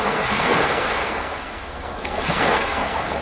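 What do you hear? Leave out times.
Ocean surf.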